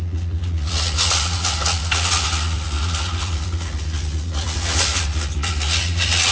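Wire shopping cart being pulled out of a nested row and rolled over asphalt: the metal basket rattles and the casters clatter, from about half a second in, loudest near the end. A steady low hum runs underneath.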